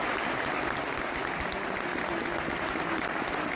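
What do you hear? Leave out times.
Audience applauding, starting suddenly.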